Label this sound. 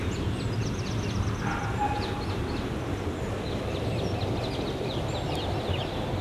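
songbirds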